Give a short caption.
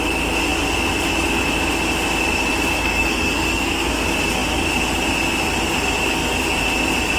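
Old tractor engine running steadily under load, pulling a brim-full trailer of about two tonnes of earth, with a steady high whine over the engine note.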